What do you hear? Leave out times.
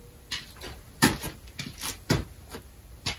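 About a dozen sharp knocks and clicks at irregular spacing, the sound of things being handled and set down on a workbench while a glue-up begins. The first knock is the loudest and rings briefly.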